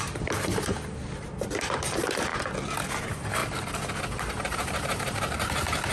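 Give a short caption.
Parchment paper crackling as it is gathered up.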